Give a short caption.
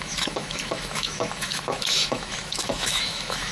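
Two baby macaques slurping and lapping milk from plastic trays with their mouths.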